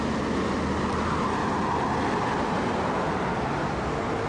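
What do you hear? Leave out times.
Road traffic on a city avenue.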